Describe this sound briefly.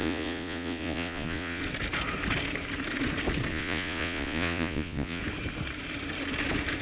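Mountain bike riding down dirt singletrack: tyres rolling over packed dirt, with the bike rattling and knocking over small bumps, and wind rushing over the chest-mounted camera's microphone.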